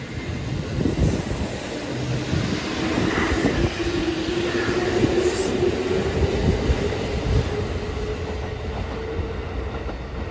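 Kintetsu 2050 series electric train pulling out and gathering speed: the motor whine climbs steadily in pitch as it accelerates, over the rumble and clatter of the wheels on the rails.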